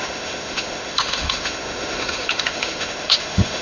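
Computer keyboard keys pressed one at a time at irregular intervals, faint and sparse.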